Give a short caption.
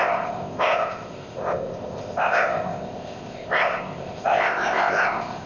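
Stray dogs fighting, growling and barking over one another in a continuous din.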